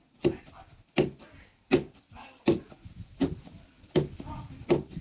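Fufu being pounded with a long wooden pestle in a mortar: seven dull thuds at a steady pace of about one every three-quarters of a second.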